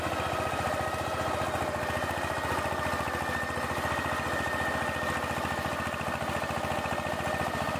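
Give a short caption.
Single-cylinder diesel engine of a two-wheel power tiller running steadily under load with a fast, even chugging knock, and a steady high whine from the machine on top.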